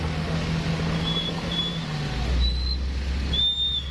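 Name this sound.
vehicle engines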